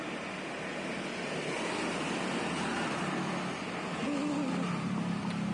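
Road traffic passing, with a steady rush of vehicle noise that swells about one to three seconds in. About four seconds in there is a brief pitched sound, the loudest moment, followed by a low engine hum.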